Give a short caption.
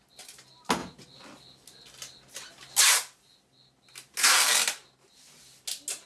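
Packing tape being pulled off the roll and pressed onto cardboard boxes: several rasping pulls of tape, one longer than the rest.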